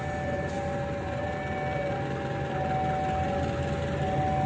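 Level crossing warning alarm sounding a steady two-tone pattern, alternating a higher and a lower note every second or so, with the low rumble of a shunting diesel locomotive underneath.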